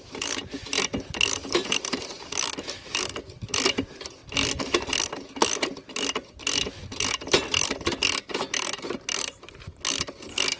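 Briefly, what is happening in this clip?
Ratchet wrench clicking rapidly as a spark plug is screwed down into a lawn mower engine.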